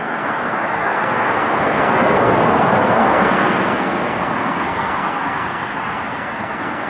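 A vehicle passing by: a steady rushing noise that swells to its loudest about two and a half seconds in, then slowly fades.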